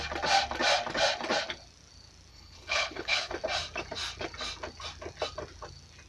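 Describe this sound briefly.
Plastic trigger spray bottle pumped quickly again and again, squirting water onto burnt filter ash in a glass jar.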